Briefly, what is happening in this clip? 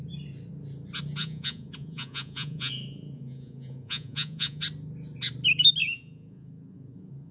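Sooty-headed bulbul (kutilang) calling in a lively run: repeated bursts of quick chattering notes mixed with short whistled notes, with pauses between bursts.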